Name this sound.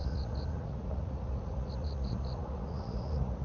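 insect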